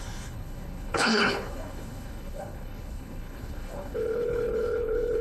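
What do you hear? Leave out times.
A telephone ringback tone heard through the phone.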